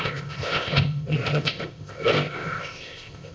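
Small wooden toy train cars being pushed and rolled across a wooden tabletop, their wheels rattling and the cars knocking together, in several short irregular bursts with a few sharp clicks.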